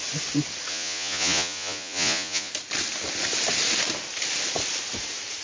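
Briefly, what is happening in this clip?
Grass and stems rustling and crackling, with many sharp snaps scattered through a steady hiss.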